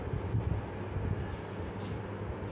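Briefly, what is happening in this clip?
Steady high-pitched insect trilling: a rapidly pulsing chirp and a continuous high tone running together, with irregular low rumbles underneath.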